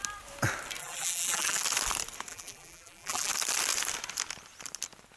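Footsteps crunching in fresh snow: two bursts of crunching, about a second each, one near the start and one past the middle.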